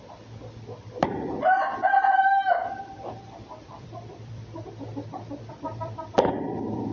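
A single drawn-out animal call about a second in, lasting about a second, like a distant rooster's crow; a click comes just before it, fainter short calls follow later, and a sharp knock comes near the end.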